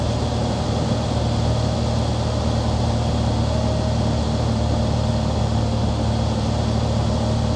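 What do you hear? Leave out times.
Light single-engine propeller airplane's engine and propeller droning steadily in flight, with a constant rush of airflow noise behind it.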